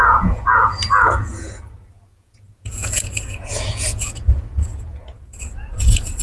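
Close-miked eating of biryani by hand: steady rhythmic chewing for about two seconds. After a brief gap come wet, crackly smacking and clicking sounds as fingers work the rice and a handful goes into the mouth and is chewed.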